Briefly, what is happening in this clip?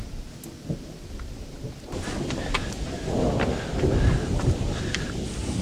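Hands and shoes scuffing and knocking on rock during a boulder scramble, scattered sharp knocks over a continuous, uneven low rumble.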